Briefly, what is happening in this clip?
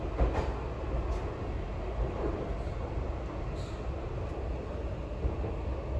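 Inside a Hong Kong MTR C-train metro car under way.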